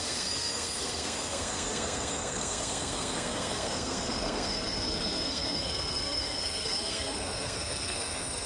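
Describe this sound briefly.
Freight cars of a long freight train rolling past, their wheels squealing on the curve with several high, shifting squeal tones over a continuous rumble and clatter of the cars.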